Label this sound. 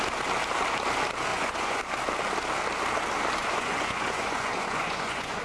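crowd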